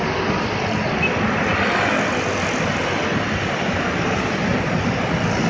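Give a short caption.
Busy street traffic dominated by many motor scooter engines running together at an intersection, a steady drone.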